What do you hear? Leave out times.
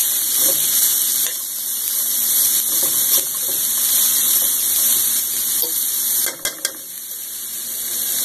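Shredded broccoli slaw sizzling steadily in a hot frying pan as it is stirred and tossed with a fork, with a few sharp clicks of metal against the pan.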